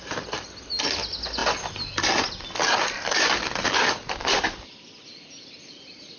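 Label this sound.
birds, door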